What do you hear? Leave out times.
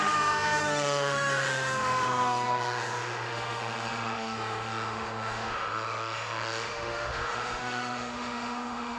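Radio-controlled T-28 Trojan model airplane flying overhead, its engine and propeller note rising and falling in pitch as it manoeuvres.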